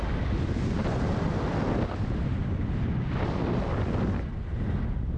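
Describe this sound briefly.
Wind rushing over an action camera's microphone during a fast descent down a snowy run.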